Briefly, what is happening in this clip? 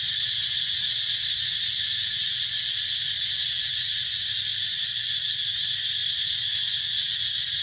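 Steady, dense chorus of insects, a continuous high-pitched shrill with no pauses or rhythm.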